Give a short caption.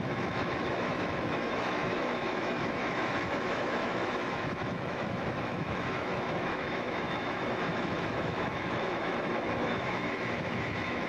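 Armoured military vehicle driving across desert, heard from its turret: a steady, loud engine and running-gear drone with a held whine above it.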